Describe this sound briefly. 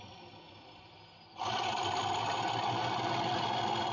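Accurascale OO gauge Class 37 model locomotive's sound decoder playing English Electric diesel engine sound through its onboard speaker as the model runs.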